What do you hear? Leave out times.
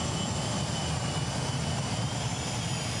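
Competition pulling tractor running flat out, its engine noise topped by a high whine.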